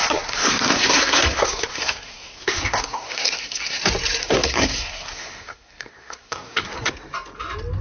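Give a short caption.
Scattered clicks, rattles and rustling of loose items and keys in a tractor cab.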